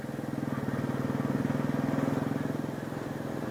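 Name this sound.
motorcycle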